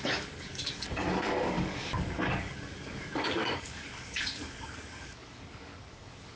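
Water running from a bathroom tap into a sink with irregular splashes, as when splashing water on the face, then the tap shut off about five seconds in.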